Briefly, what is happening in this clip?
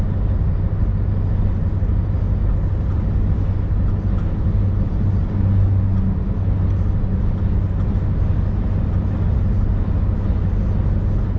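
Scania V8 530S truck's 16-litre V8 diesel running steadily under way, a deep even engine hum with road noise.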